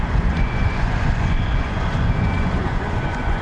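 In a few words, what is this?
reversing alarm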